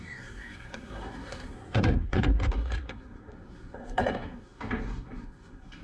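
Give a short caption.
A cabin door being opened.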